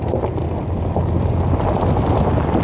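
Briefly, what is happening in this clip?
2024 Toyota Land Cruiser driving slowly over loose gravel: its engine runs steadily at low speed while the tyres crunch over stones, with scattered clicks and pops of gravel.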